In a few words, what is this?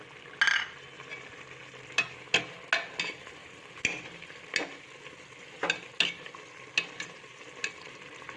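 ladle stirring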